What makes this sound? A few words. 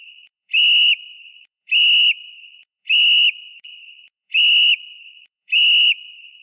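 whistle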